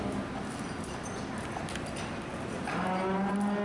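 Cattle mooing: one long steady call tailing off about half a second in, and a second long call starting about three seconds in.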